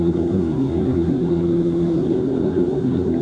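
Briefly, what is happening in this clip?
Cabin drone of a Bombardier Dash-8 Q400 turboprop in flight: its two Pratt & Whitney PW150A engines and six-bladed propellers make a steady hum.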